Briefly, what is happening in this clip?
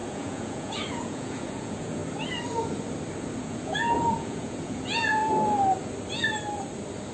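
A kitten meowing over and over from inside the drum of a front-loading washing machine.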